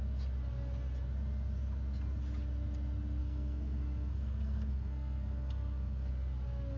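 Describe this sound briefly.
A CAT 309 compact excavator's diesel engine running steadily, heard from inside the cab, its note shifting slightly as the hydraulics work the boom and bucket.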